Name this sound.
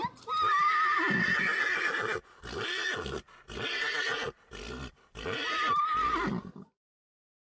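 horse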